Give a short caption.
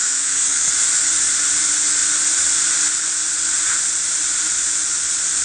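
Enduro motorcycle engine running at speed, with a strong rushing hiss of wind on the microphone.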